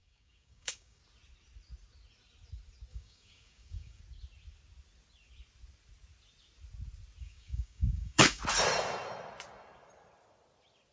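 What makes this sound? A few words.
revolver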